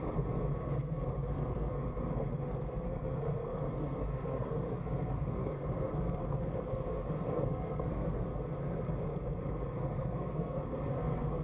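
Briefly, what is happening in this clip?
Steady wind noise rushing over the microphone of a camera mounted on a moving road bike.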